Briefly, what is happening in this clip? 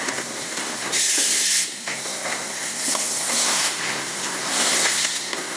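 Automated pneumatic packaging machine running: a steady hiss of compressed air under clicks and clacks of moving parts.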